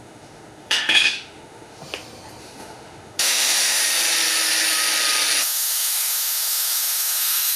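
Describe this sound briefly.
Angle grinder with a cut-off disc slicing through a rusty steel leaf spring.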